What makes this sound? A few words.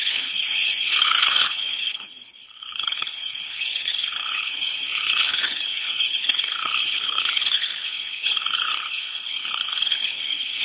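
frogs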